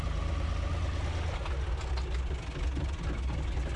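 UTB 445 DT tractor's diesel engine running steadily as the tractor drives along, heard from inside the cab, with a short dip in level about two and a half seconds in.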